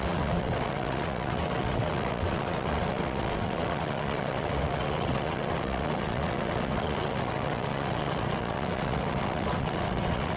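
Electric fan running steadily: a constant whir with a low, even hum beneath it.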